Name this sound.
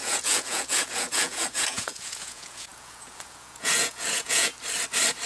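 hand saw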